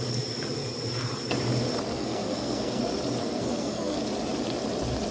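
Shrimp and broccoli stir-fry simmering in the pan, a steady bubbling hiss.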